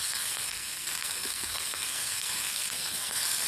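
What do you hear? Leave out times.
Chopped peppers and onions with a lump of butter sizzling steadily in a metal frying pan over a campfire, with scattered sharp pops and crackles.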